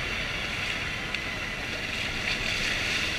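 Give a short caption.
Honda CRF250L's single-cylinder four-stroke engine running at a steady trail pace, mostly buried under a steady rush of wind noise on the helmet-mounted camera's microphone.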